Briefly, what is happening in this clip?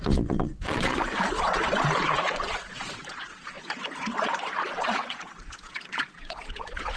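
Canoe being paddled: paddle strokes swishing and splashing in the water, with knocks and clicks against the hull.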